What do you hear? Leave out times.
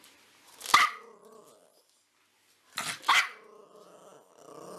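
Small black puppy barking.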